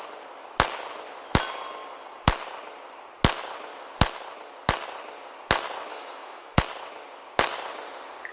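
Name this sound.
pistol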